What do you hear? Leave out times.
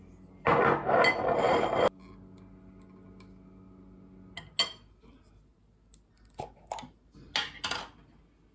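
Metal spoon clinking and scraping on glass jam jars and a jar lid being twisted, in scattered short clicks and scrapes.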